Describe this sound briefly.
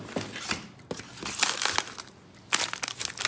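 Plastic and foil grocery packaging crinkling and rustling as items are handled in a shopping bag.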